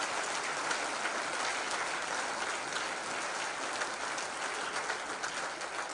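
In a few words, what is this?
applause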